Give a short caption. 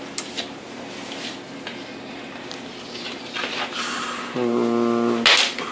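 A few faint light clicks.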